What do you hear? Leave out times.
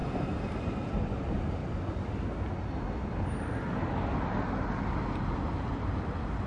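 PCC tram of the 7900 series accelerating.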